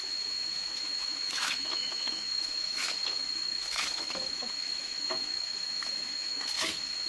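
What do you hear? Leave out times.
Husks being peeled and torn off ears of corn by hand: irregular rustling and tearing strokes.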